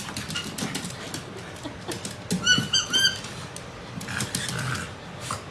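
A rubber squeaky toy ball squeaks three times in quick succession as a corgi bites it. Light clicks and taps on a hardwood floor come before and after.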